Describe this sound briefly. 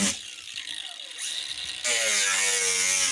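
Cordless drill cutting into a plastic cat-litter bucket in three long runs, the motor's pitch wavering up and down as it loads up, with light clicks of the bucket being handled just before.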